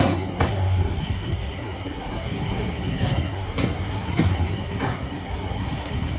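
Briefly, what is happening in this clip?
Loaded container wagons of a long freight train rolling past close by: a heavy, steady rumble with sharp clacks from the wheels over the rail joints and a faint high squeal at times.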